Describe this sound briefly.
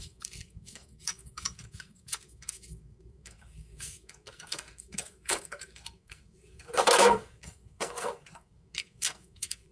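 Hand ratchet wrench clicking in short irregular runs, with small metal clinks, while the bolt and locking washer holding the output flange onto a Turner T5A gearbox's output shaft are screwed in and tightened.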